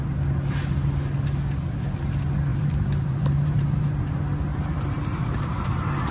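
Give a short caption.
Milwaukee Fuel brushless vacuum running with a steady low hum while its thin adapter tube is worked down a spark plug tube, sucking out loose crud.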